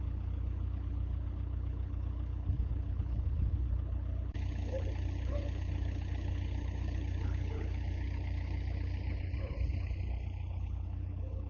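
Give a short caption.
Outdoor ambience: a steady low rumble, with a few short barks from distant dogs scattered through it.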